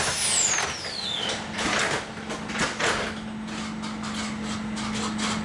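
Tram doors sliding shut with knocks about one and a half and two and a half seconds in, then a steady electrical hum from the tram. A high whistle falls in pitch near the start.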